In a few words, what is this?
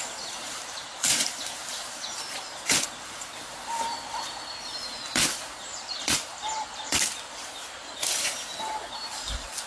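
machete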